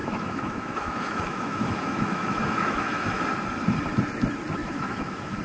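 Abu Garcia 5500C baitcasting reel being cranked while reeling in a hooked striped bass, a steady whir, with irregular low thumps, more of them in the second half.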